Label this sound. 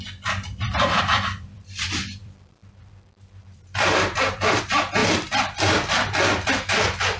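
bread knife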